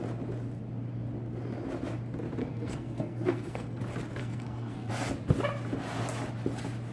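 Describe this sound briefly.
Cardboard box being opened and handled: flaps bent back and cardboard and packing rubbing and scraping.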